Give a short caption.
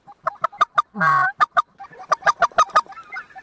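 Geese calling.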